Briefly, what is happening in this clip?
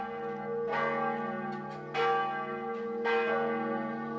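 Church bells swinging and ringing together, tolling the call to high mass, with overlapping strokes and a long hum that hangs between them.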